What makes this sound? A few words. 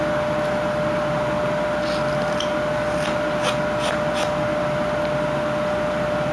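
carving knife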